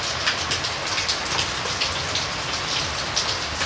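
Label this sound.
rain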